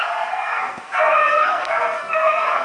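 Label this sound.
hound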